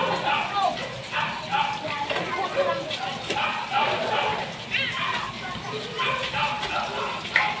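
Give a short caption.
Indistinct background voices talking throughout, over a faint sizzle of butter foaming in a hot wok.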